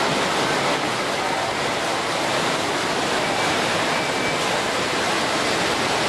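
Steady, even rushing noise with no distinct events: the background din of a busy exhibition hall.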